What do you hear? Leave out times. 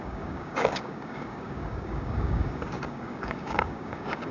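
Sooper biscuits tapping and clicking against each other and the tray as they are picked up and stacked in a hand. There are several sharp taps.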